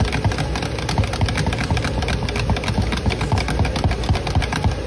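Stainless steel wire whisk stirring thick soap batter in a plastic pitcher, its wires clicking and scraping against the sides several times a second. The sound cuts off suddenly near the end.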